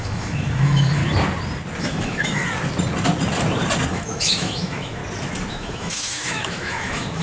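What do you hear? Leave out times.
Birds calling in the background.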